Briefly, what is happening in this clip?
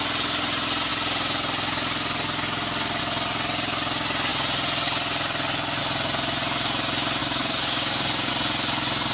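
Homemade engine-driven band sawmill cutting lengthwise through a log: the engine runs steadily under load while the band blade hisses through the wood.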